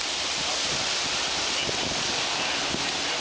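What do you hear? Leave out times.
Wildfire burning through conifer trees: a steady rushing noise with scattered crackles and pops.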